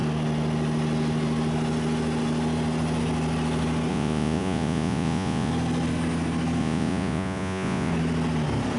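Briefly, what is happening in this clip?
Diesel engine and drivetrain of a LiAZ 6213.20 articulated city bus under way, heard from inside the passenger cabin as a steady, fairly loud hum.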